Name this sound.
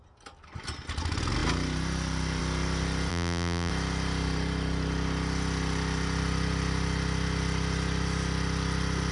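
pressure washer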